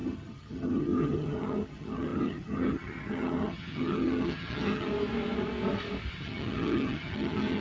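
Experimental ambient cassette track: a held drone cuts off right at the start, giving way to a rough, low rumbling texture that swells and dips unevenly.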